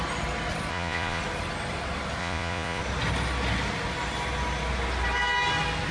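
Steady low rumble of city traffic, with a short vehicle horn toot about five and a half seconds in. A distant muezzin's call to prayer holds faint notes in the background.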